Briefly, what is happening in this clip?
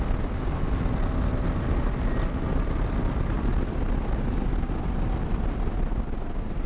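KTM 250 Adventure's single-cylinder engine running at a steady cruising speed, under a heavy rush of wind on the on-board microphone.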